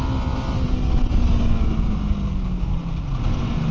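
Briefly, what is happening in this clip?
Ducati 999 L-twin engine, heard from on board, revving under hard acceleration.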